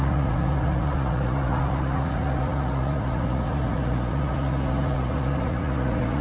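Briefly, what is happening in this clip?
Kubota compact diesel engine running steadily at a constant speed while digging.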